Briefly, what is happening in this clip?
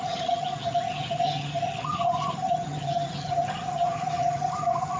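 Birds calling.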